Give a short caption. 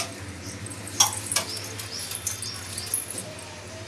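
A toddler's hands and feet knocking on stair treads a few times while climbing, over a steady low hum, with faint high squeaks.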